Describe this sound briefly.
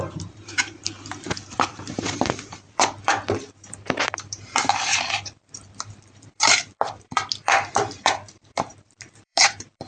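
A metal spoon stirring and scraping a wet spice paste of red pepper flakes and thyme in a stainless steel bowl, with irregular wet squelches and clicks of spoon against the bowl.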